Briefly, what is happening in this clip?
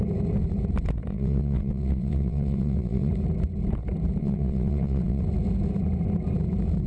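Steady roar of wind and a mountain bike's tyres rolling on asphalt, picked up by a camera mounted on the bike's fork, with a hum that slowly shifts in pitch and a few light clicks and rattles.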